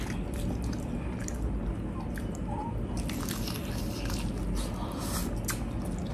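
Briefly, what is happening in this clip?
Close-up eating sounds: fried chicken dipped in sauce being bitten and chewed, with wet mouth noises and many small clicks over steady low background noise.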